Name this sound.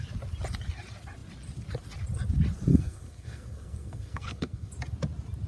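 puppy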